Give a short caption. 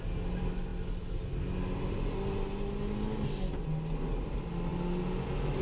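Ford Ka track car's engine running hard under load, its pitch rising and falling with the throttle.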